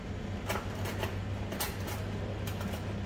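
Cooking sounds from a frying pan of creamy fettuccine with chicken: short, irregular clicks and scrapes, several a second, over a steady low hum.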